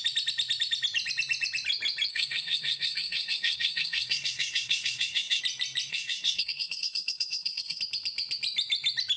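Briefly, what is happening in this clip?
A lovebird giving a long 'ngekek' chatter.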